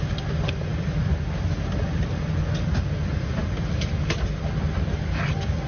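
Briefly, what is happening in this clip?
Steady low rumble of a Boeing 787-8 passenger cabin, with scattered clicks and paper rustles as a folded safety card is handled.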